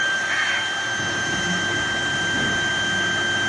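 Kirloskar 0.5 HP electric water pressure booster pump running steadily under power, its motor giving a high, even whine over a hiss.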